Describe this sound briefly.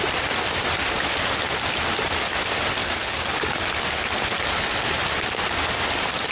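Steady rain: an even hiss of falling rain with many short, sharp drop hits scattered through it.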